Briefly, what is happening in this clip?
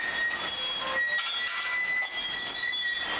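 Jean Tinguely's Heureka (1964), a kinetic sculpture of scrap metal and wheels, running: a continuous rattling and clanking of metal parts, with high squeals from turning wheels and joints that come and go.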